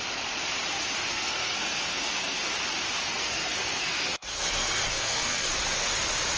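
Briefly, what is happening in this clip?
Water of a small rocky waterfall cascading and splashing.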